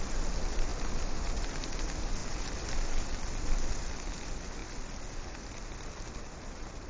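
Wind buffeting the microphone: a loud rushing noise with a deep rumble, rising and falling unevenly in gusts.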